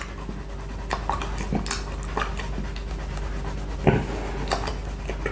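Close-up wet mouth sounds of a tongue licking a small glass dish: irregular smacks and sticky clicks, with one louder smack about four seconds in.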